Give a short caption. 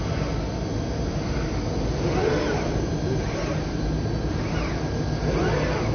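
Summa L3214 textile laser cutter running.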